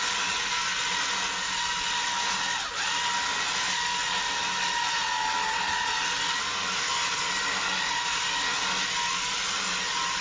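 Motor of a power-driven pipe puller running steadily with a high whine, drawing the well's drop pipe up out of the well; the sound dips briefly about three seconds in.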